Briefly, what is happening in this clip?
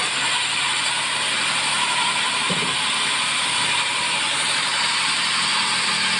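Band sawmill blade cutting lengthwise through a white meranti log, a steady high-pitched saw noise with a faint low machine hum underneath, running without a break.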